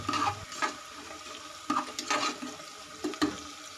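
Vegetables frying in oil in a pressure cooker while being stirred: a faint sizzle under a handful of short scrapes of the stirring spoon against the pot at uneven intervals.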